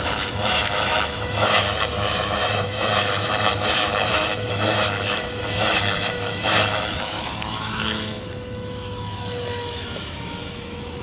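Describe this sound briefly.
Gaui X3 electric RC helicopter flying aerobatics: a steady whine from its motor and rotor whose tone sweeps as it moves about.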